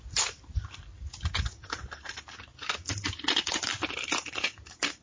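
Paper card packaging torn open by hand along its perforated tear line: crackling, crinkling tears, with a sharp rip about half a second in and a busy run of crinkling between about three and five seconds in.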